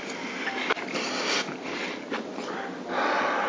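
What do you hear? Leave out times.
Close-up eating sounds: chewing and smacking on mouthfuls of spicy stir-fried webfoot octopus, beef brisket and rice, with many irregular wet clicks.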